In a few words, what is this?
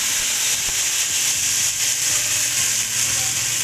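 sizzling oil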